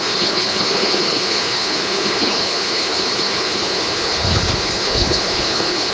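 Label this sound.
rooster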